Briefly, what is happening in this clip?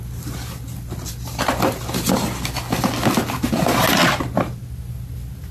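Hands unpacking and handling a cordless drill kit: cardboard and bag material rustling, with many sharp clicks and knocks of plastic parts and a few short louder bursts.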